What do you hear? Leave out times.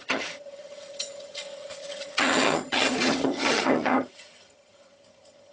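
Steel angle bars and a plywood tabletop being handled.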